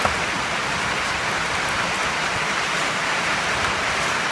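Steady rain-like hiss, with a light click about a quarter second in and a few fainter ticks as cardboard firework tubes are handled.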